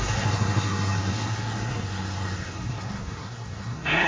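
A motor vehicle passing by: a low engine rumble that swells about half a second in and then slowly fades away.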